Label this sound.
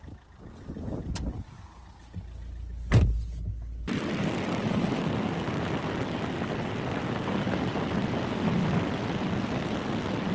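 vehicle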